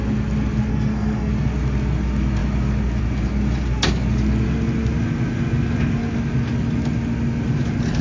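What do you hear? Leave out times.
Tractor engine running steadily while it drives a Meyer forage wagon unloading chopped triticale silage out the back.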